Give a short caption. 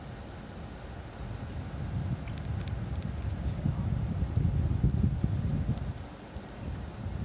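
Low rumble of a vehicle with wind buffeting the microphone.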